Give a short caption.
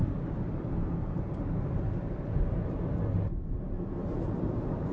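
Road and engine noise inside a moving car, a steady low rumble.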